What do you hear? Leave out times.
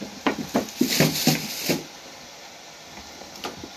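Hands patting and pressing bread dough on a metal tray and a floor cloth: a series of soft pats.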